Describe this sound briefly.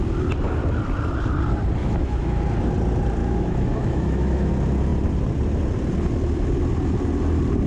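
Go-kart engine running hard from the driver's seat, its pitch rising on the straights and dropping into the corners, over and over through the lap, with other karts running close ahead.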